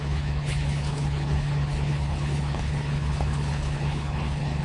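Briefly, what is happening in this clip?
A steady low hum with a faint background of shop noise.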